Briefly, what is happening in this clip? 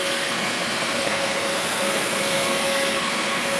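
SH-607 ginger chopping machine, with its 1.5 kW electric motor, running steadily: an even rushing whir with a constant whine.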